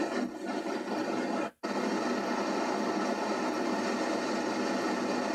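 Steady road and engine noise inside the cabin of a moving car, broken by a sudden brief silence about one and a half seconds in.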